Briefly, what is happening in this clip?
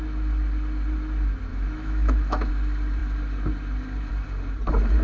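BMW 323ci's 2.5-litre straight-six engine idling, a steady low rumble with a held hum.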